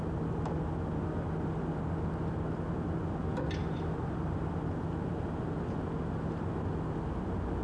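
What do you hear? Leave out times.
Harbour ambience: a steady low mechanical rumble and hum.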